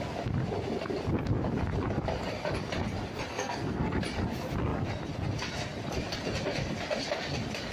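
Passenger train in motion, heard from a carriage window: a steady rumble of the wheels on the track with scattered faint knocks.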